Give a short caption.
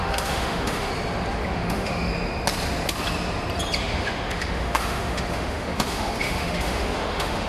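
Badminton rackets striking shuttlecocks, irregular sharp pops from several courts, with short high squeaks of shoes on the court flooring, over a steady hum of a large hall.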